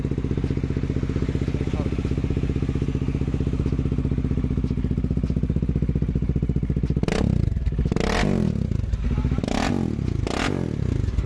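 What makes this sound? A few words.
motorcycle exhaust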